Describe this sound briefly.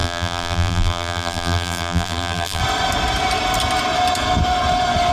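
Zipline trolley pulleys running along the steel cable: a steady whine whose pitch sinks slowly, over wind rumble on the microphone and scattered clicks.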